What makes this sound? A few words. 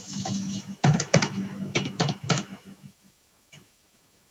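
clicks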